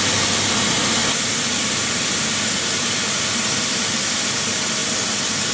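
Vacuum cleaner running, sucking air into a car's exhaust pipe through holes in the muffler junction: a steady hiss of rushing air, dropping slightly in level about a second in.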